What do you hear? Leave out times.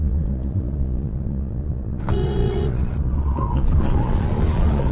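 Car driving at road speed, heard from inside: steady engine and tyre noise.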